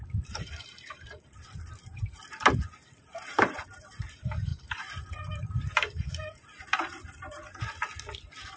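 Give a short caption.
Seawater dripping and splashing, with scattered sharp knocks, as a fishing net is pulled by hand into a small boat.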